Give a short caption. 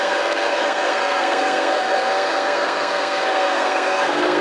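Arctic Cat mini bike's small engine running under the rider.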